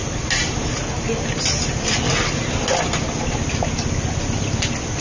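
A wire-mesh skimmer scraping and clinking against a steel pot as it turns raw marinated chicken pieces, about five short strokes spread out, over a steady low background rumble.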